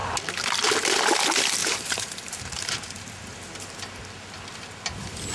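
A big wet splash and splatter of thick white liquid dumped over a person, starting under a second in and lasting about a second and a half.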